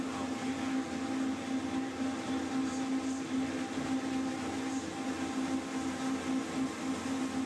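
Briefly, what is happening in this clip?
A riverboat's red stern paddlewheel turning, its blades churning and splashing the water in a steady loud rush, over a steady mechanical hum with a regular low pulsing.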